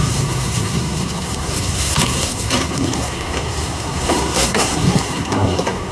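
Metal tongs clinking and tapping against a stainless-steel wire rack: a few sharp clicks, the loudest about one and a half seconds in and a small cluster near the end, over a steady low background rumble.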